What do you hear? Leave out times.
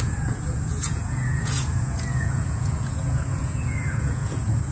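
Rural outdoor ambience: faint bird calls over a steady low rumble and a thin steady high whine, with a few soft clicks of food being bitten and chewed.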